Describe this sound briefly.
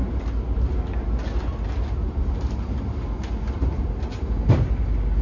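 Cabin running noise of a PESA EN97 electric multiple unit on the move: a steady low rumble of wheels and running gear on the track.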